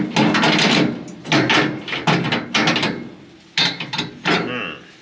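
Metal concave inserts being worked loose and handled inside a combine's threshing area: a run of sharp metal clanks and scrapes with some ringing, dying away near the end.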